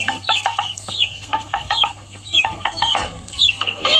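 Chickens clucking, with many short, high, falling calls repeating quickly. Near the end comes one longer drawn-out call.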